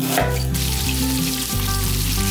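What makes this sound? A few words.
knife chopping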